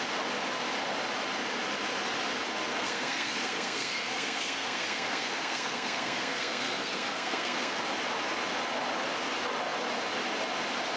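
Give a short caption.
A 1986 Garaventa detachable chairlift running: a steady mechanical rumble and whir of haul rope and wheels, with a faint steady whine.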